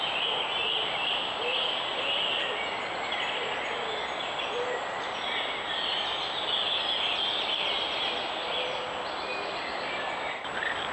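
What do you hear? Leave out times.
Woodland birds singing and calling over the steady hiss of a trail camera's microphone, with a thin, steady high tone underneath.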